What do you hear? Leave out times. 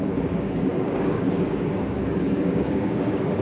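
Steady low engine drone with a constant hum, like a large motor running at an even speed.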